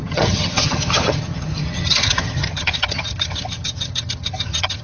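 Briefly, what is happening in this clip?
Metal clinks and rattles as a loosened car alternator is worked back and forth in its mounting bracket, stuck in place.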